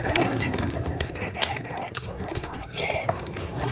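Indistinct talking and laughter from a small group, with scattered light clicks and knocks.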